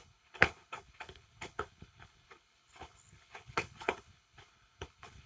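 A football being juggled in quick, uneven touches off the feet and legs, mixed with trainer footsteps and scuffs on paving slabs. The sharpest touch comes about half a second in.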